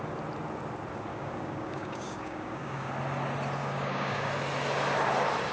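A car passing on the adjacent road, its tyre and engine noise swelling to a peak near the end and then fading, over a steady hum of road traffic.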